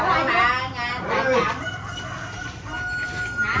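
A rooster crowing, its call ending in a long held note that cuts off near the end, over people's voices in the background.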